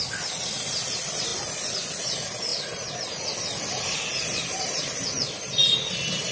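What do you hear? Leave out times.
Compressed-air spray gun hissing steadily as it sprays a glaze finish coat onto a wooden door.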